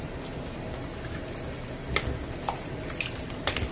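A spoon stirring cubed potatoes in watery broth in a stainless steel pot: liquid sloshing and squelching, with scattered light clicks of the spoon against the pot, more of them in the second half.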